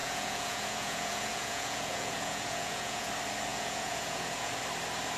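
Steady background noise: an even hiss with a faint low hum and a thin steady tone, unchanging.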